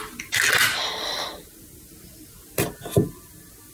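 Close handling noise: two short hissing rustles, then two soft knocks a little after two and a half seconds in.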